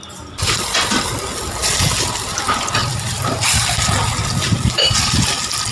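Pakora batter sizzling and bubbling in hot oil in an iron kadai. The sizzle starts suddenly about half a second in, with a short knock, and runs steadily after that.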